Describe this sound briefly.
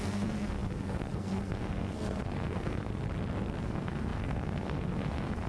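DJI Phantom 2 quadcopter's four electric motors and propellers droning, picked up by the GoPro Hero3 mounted on it, with wind rushing over the camera's microphone. A steady low hum under the rush of wind.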